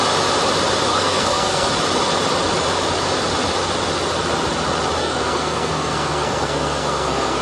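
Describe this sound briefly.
Off-road vehicle's engine running at low, steady revs while climbing a dirt trail.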